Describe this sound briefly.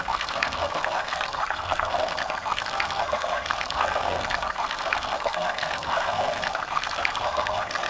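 A thin stream of water pouring and trickling steadily, splashing into water.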